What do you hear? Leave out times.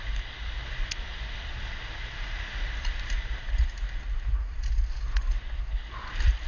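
Downhill mountain bike running fast down a loose gravel trail, heard from a helmet-mounted camera: heavy wind buffeting on the microphone over the tyres' rolling noise, with scattered clicks and rattles from stones and the bike.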